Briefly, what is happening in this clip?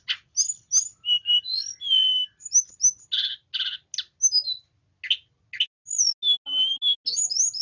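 Male hill blue flycatcher (tledekan gunung) singing almost without pause: a rapid, varied run of high whistled phrases, trills and glides, with sharp clicks mixed in.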